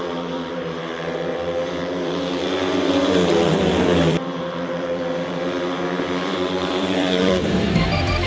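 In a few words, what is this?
motorcycle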